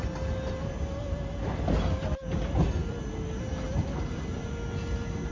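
Indian express passenger train running, heard from inside the coach: a loud rumble with a steady whine and a few sharp clacks.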